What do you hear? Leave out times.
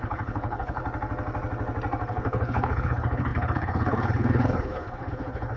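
Motorcycle engine running at low speed, swelling louder several times as the throttle is opened.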